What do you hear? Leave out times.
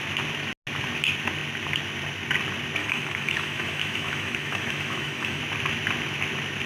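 Hot oil sizzling steadily around breaded vegetable bread patties frying in a pan.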